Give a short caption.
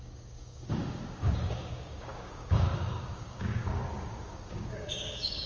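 Volleyball play in a gymnasium.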